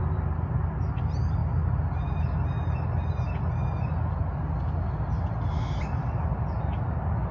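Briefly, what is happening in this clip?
Birds calling: scattered short calls and chirps.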